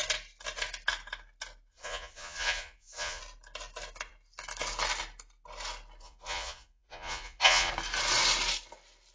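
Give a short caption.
Wet Lightning Ridge rough opal pieces clinking and rattling against each other as a hand scoops them up and lets them fall back onto the pile.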